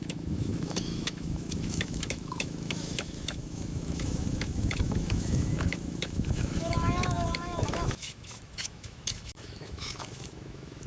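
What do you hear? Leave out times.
Spices being ground smooth with a pestle (ulekan) in a cobek mortar: a rapid, irregular run of knocks and scrapes.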